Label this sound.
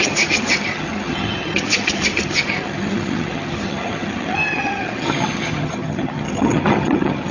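kitten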